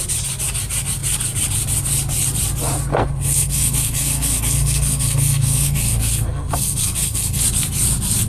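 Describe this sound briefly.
Sandpaper rubbed by hand along a wooden boat paddle in rapid back-and-forth strokes, with two short pauses.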